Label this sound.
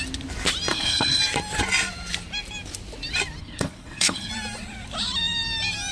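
cat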